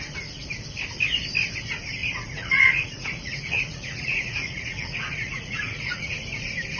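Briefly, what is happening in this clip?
A flock of fifteen-day-old broiler chicks peeping continuously, a dense overlapping mass of short high chirps.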